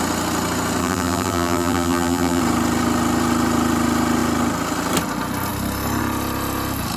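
Proxxon scroll saw running and cutting a piece of wood freehand: a steady motor hum with the blade stroking up and down. A click comes about five seconds in, after which the tone changes.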